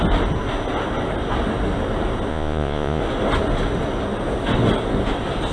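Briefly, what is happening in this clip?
Subway train running, heard from inside the car: a steady rumble of the wheels on the track, with a few knocks.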